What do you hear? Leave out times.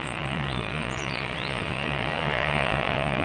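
Boeing 787 jet engines at full power as the airliner climbs away after takeoff.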